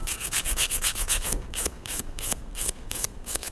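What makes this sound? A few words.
nail file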